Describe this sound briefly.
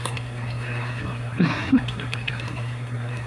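Mallard drake dabbling its bill in a pool of water with floating greens: many small wet clicks, drips and splashes as it feeds.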